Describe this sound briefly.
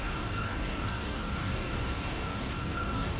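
Loud, steady drone of a ship's engine-room machinery: a deep rumble with a constant thin whine above it.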